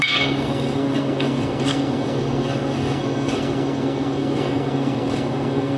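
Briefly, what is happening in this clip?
Metal knocks and clanks as a sheet-steel chute and its steel brackets are set onto the frame and fitted.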